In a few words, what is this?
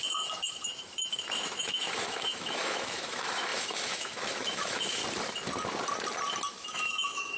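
dog bell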